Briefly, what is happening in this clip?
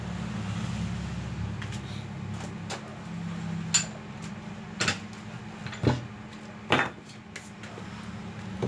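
Steady low hum with scattered small clicks of tools being handled.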